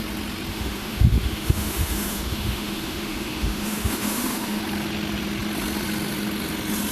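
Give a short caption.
Electric pressure washer running steadily, its spray hissing out from under a Sun Joe rotary surface cleaner pressed onto concrete.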